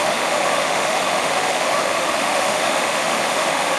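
Engine running steadily at idle, a constant low hum under an even hiss, beside rail welding work.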